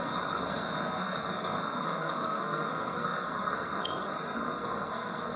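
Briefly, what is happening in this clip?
HO-scale model freight train rolling past close by: the steady running noise of its boxcars' wheels on the track.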